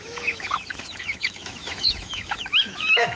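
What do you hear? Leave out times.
A crowded flock of chickens clucking without pause while they jostle and peck at fruit held against the wire, with a dense stream of quick pecking taps under the calls.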